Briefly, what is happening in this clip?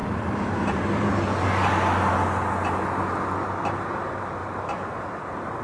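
Night street traffic: a car passes.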